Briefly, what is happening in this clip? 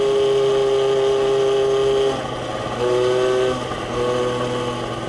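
MBK 51 Magnum moped's two-stroke 50 cc engine running at steady high revs under way, heard from the rider's seat.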